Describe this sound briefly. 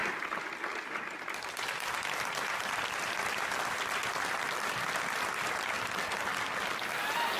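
A full theatre audience applauding, a dense steady clapping that holds at one level throughout.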